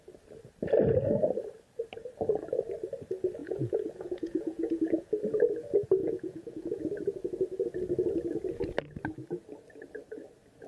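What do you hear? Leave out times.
Muffled underwater noise picked up by a submerged camera: low rumbling water wash scattered with many small clicks and crackles.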